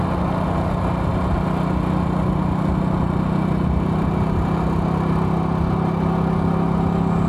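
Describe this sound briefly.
A vehicle's engine running steadily on the road, with road and wind rumble.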